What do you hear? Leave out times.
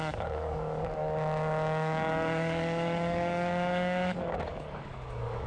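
Turbocharged Subaru STI flat-four with a rotated turbo kit and Cobb cat-back exhaust, pulling hard through the gears: loud.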